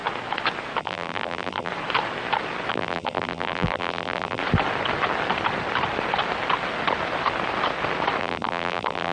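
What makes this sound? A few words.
horse hooves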